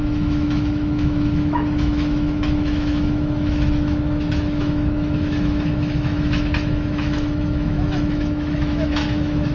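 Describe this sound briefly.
5000 kW biomass sawdust burner firing a long open flame: a steady hum with a dense low rushing noise from the flame, and scattered sharp clicks.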